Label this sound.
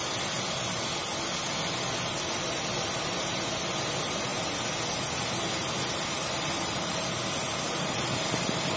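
ship engine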